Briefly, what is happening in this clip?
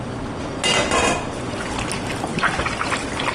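Raw chicken pieces kneaded by gloved hands in a plastic tub of karaage marinade.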